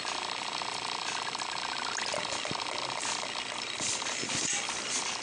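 Steady fine bubbling and fizzing of aerated water in a small aquarium, from an airline. Scattered light clicks come in from about halfway, with a louder knock about four and a half seconds in.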